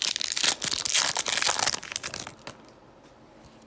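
Crinkly foil wrapper of a Panini Prizm basketball card pack being torn open and handled, a dense crackling for about two and a half seconds that then stops.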